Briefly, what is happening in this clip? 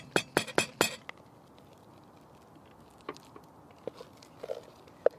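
A spoon knocking against a metal camping pot of mashed potato.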